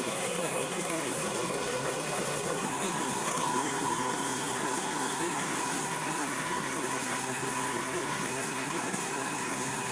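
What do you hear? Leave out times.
Tractor engine running steadily, driving a 30 kVA three-phase PTO alternator.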